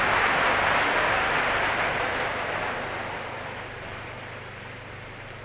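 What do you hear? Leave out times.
Large theatre audience applauding.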